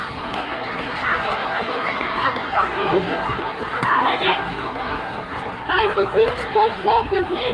Neustädter Str., Bielefeld, Deutschland - schoolyard
schoolyard noise, talks etc.